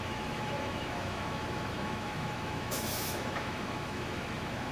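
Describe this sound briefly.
Propane forklift engine running while the truck is driven.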